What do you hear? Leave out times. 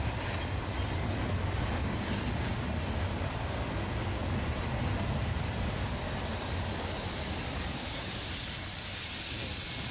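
Long freight train of empty wagons rolling past, its wheels giving a steady low rumble on the rails.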